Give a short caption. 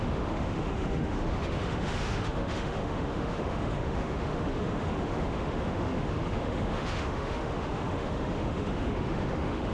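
Electric passenger train running along the line, a steady rumble of wheels on rails mixed with wind noise. Four short hisses cut through it.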